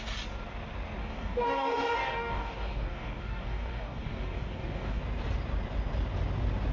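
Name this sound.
diesel locomotive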